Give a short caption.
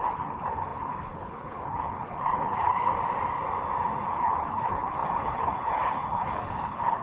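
JR 223 series 5000-subseries electric train running at speed, heard from inside the car.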